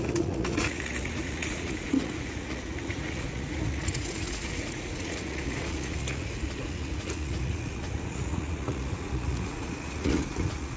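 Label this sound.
traffic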